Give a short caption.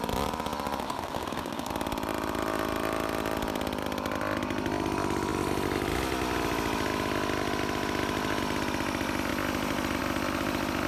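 Vintage Homelite C5 two-stroke chainsaw running unloaded, held in the air rather than cutting. Its engine speed rises and falls as the throttle is worked.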